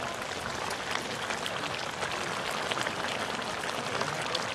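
Thick goat offal curry bubbling and sizzling in a wide metal pan over a wood fire: a steady hiss thick with small popping crackles.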